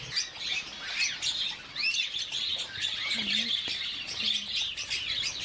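A flock of caged small parrots chattering and squawking: a dense run of overlapping high chirps, with a few louder arched squawks standing out.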